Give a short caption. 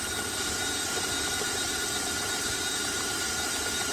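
Stand mixer motor running steadily with a thin whine as its paddle beats thick cream cheese and butter frosting in a stainless steel bowl.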